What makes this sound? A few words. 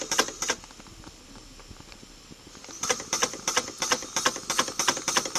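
burner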